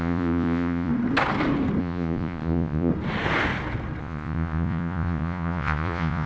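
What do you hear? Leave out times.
Water sloshing and splashing as a person wades through a shallow, open brook, with wind buffeting the microphone.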